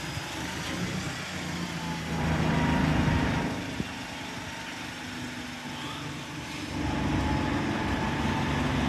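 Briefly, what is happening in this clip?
Diesel engine of a Stagecoach Alexander Dennis Enviro200 single-deck bus pulling away and accelerating.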